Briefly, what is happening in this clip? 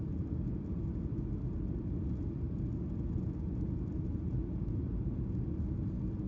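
Steady cabin noise inside a Boeing 737-800 in flight with flaps extended for approach: a constant low rumble from its CFM56-7B turbofan engines and the airflow, with a faint hiss above it.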